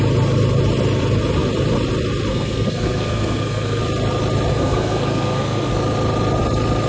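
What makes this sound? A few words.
motorcycle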